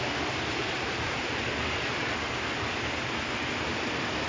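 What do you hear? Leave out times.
Waterfall and fast stream rushing over rocks, a steady, even roar of water.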